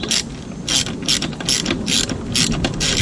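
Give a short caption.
A ratchet wrench clicking as bolts are run down.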